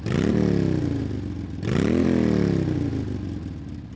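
2021 Royal Enfield Himalayan's 411 cc single-cylinder engine revved twice, each blip rising quickly in pitch and falling away slowly, then fading out near the end.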